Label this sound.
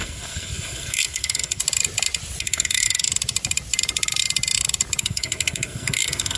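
fish splash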